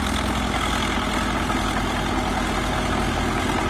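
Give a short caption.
Caterpillar D3 bulldozer's diesel engine running steadily as the dozer pushes dirt with its blade, growing louder as it comes closer.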